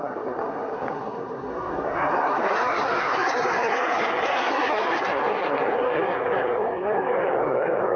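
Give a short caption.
T-38 Talon jet trainers flying past, their twin turbojet engines roaring in a series of swells that rise and fade as each jet passes.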